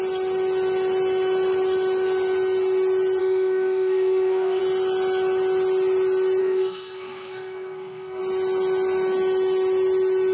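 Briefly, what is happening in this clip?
Spindle of a 5-axis CNC wood carving machine running with a steady high whine as its bit carves a wooden furniture leg. The sound drops briefly.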